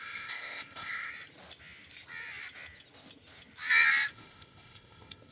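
Crows cawing repeatedly from the tree: a run of short calls, the loudest about four seconds in.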